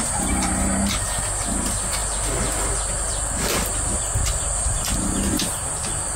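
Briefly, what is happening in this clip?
Steady high-pitched drone of insects.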